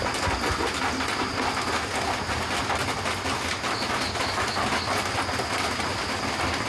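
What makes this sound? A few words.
coin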